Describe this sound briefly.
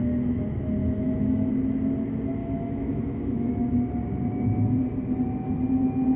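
Siemens Desiro Class 350 electric multiple unit pulling away from a station, heard from inside the carriage.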